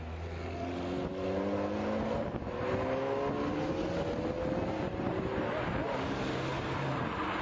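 Sports car engine accelerating hard past the microphone, its pitch rising steadily for about five seconds, over a loud rushing noise.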